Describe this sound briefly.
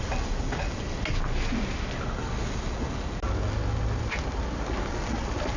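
Food frying and sizzling: a steady hiss with a few sharp pops.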